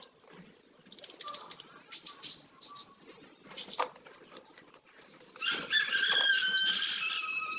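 Budgerigars chattering: spells of fast, scratchy warbling notes, then a longer steady-pitched call from about five and a half seconds in.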